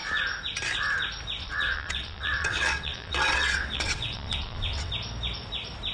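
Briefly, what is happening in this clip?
Crows cawing in a series of short harsh calls.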